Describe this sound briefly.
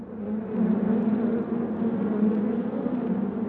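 A dense, steady buzz of many honeybees in flight.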